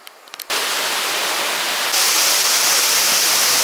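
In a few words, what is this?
waterfall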